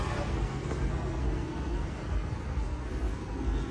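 Street traffic noise: a steady low rumble of passing vehicles on a city road.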